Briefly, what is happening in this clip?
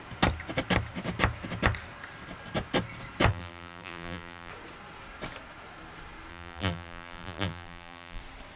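Wood chisel pushed by hand, paring waste from dovetail sockets. It makes a quick, irregular run of sharp clicks and snaps as the blade cuts through the wood fibres.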